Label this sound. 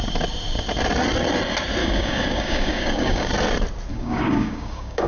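blowtorch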